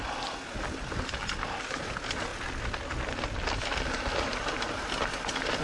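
Mountain bike rolling down a dry, stony dirt trail: the tyres crunch and crackle over gravel and rocks, and the bike rattles and clicks throughout, over a steady low rumble of wind on the microphone.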